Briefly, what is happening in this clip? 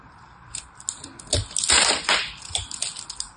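A craft knife carving into a bar of scored soap: crisp crunching and crackling as small soap cubes and flakes break off under the blade.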